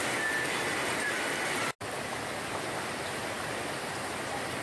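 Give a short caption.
Steady rain falling on papaya leaves and garden foliage, an even hiss.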